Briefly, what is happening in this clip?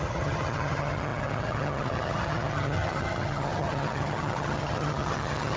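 Aerial fireworks shells bursting: a steady low rumble of booms and their echoes.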